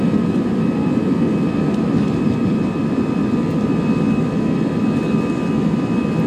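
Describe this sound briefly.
Airbus A320's jet engines spooling up to takeoff thrust, heard from a window seat over the wing inside the cabin.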